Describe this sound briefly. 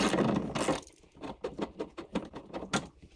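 Ratchet wrench clicking in quick runs as the seat belt anchor bolts are turned out, with scattered metal clinks and rattles of the belt hardware.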